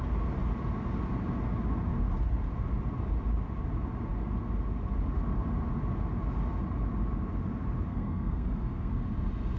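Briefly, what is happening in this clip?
Steady low rumble of engine and tyre noise from a car being driven on a paved road.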